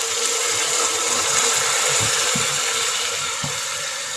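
Milk poured onto basmati rice frying in hot ghee in an aluminium pressure cooker, sizzling with a steady hiss. The hiss swells in the first two seconds and eases toward the end, with a few faint low knocks.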